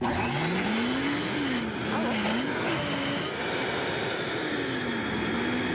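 Vitamix high-powered blender switching on just after the start and running hard, puréeing kabocha squash soup; its motor pitch rises as it spins up, then wavers as the load shifts.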